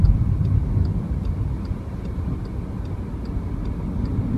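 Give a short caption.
Car running through city streets, heard from inside the cabin.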